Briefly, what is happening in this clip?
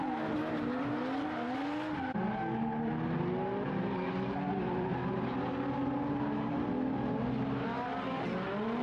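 Several drift cars running in a close tandem, their engines revving up and down in overlapping waves, with tyres screeching as they slide through the corner.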